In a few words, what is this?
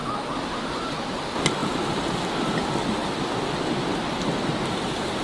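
spoon and bowl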